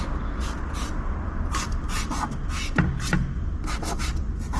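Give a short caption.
A hand rubbing and tapping over a dusty toilet lid.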